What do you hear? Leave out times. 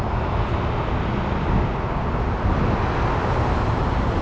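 Motor traffic passing on a busy city street: a steady rumble and tyre noise.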